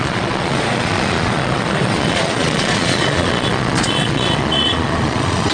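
Mahindra 265 DI tractor's three-cylinder diesel engine running steadily, then growing much louder with rapid clatter near the end. A few short high beeps sound a little past the middle.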